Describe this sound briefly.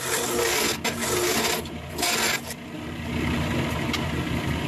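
A gouge cutting a spinning potpourri-and-clear-resin blank on a wood lathe: a rough, uneven scraping hiss as shavings come off, rising and falling as the tool is pushed in, with short lulls between passes.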